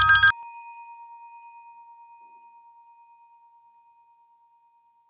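A bell rings sharply for about a second with a rattling clang. Then one clear tone rings on alone, pulsing as it fades away over about three seconds.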